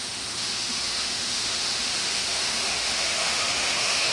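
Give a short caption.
Aster S2 live-steam model of the Pennsylvania Railroad steam-turbine locomotive running on garden track, a steady hiss of steam with no chuffing.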